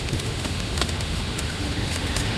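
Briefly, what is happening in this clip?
Open wood fire crackling, with irregular sharp pops and snaps over a low steady rumble.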